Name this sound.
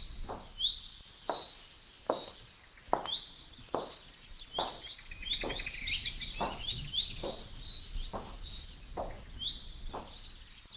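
birdsong soundtrack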